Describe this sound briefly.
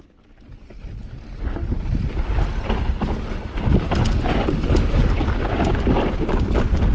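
Wind rushing over the camera's microphone and mountain bike tyres rolling fast over a loose gravel trail, with frequent short knocks from the bike over the rough ground.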